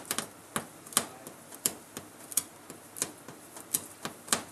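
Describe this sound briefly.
Fingers dabbing a lump of black self-adhesive tape residue against a thin metal sheet to lift off the leftover specks.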